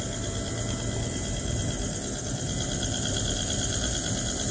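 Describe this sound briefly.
Benchtop magnetic stirrer's motor running steadily, spinning a stir bar in a beaker of solution: a steady low hum with a thin high tone.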